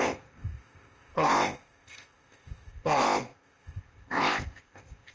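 Small Chihuahua-type dog coughing, four short coughs about a second and a half apart.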